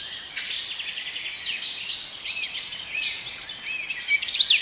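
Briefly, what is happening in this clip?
Woodland songbirds singing.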